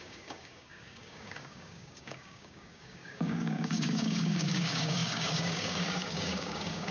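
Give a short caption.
Fresh milk poured in a steady stream from a metal pail into a plastic milk can.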